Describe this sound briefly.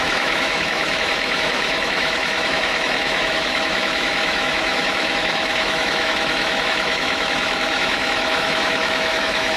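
Band sawmill running steadily without cutting, a constant machine hum with a few steady whining tones that does not change.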